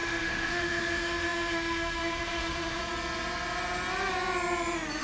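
Small quadcopter drone's propellers running in a steady whining hum. The pitch rises slightly and then dips near the end.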